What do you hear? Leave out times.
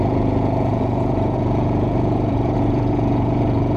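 ATV engine running steadily while the quad rides along a dirt trail.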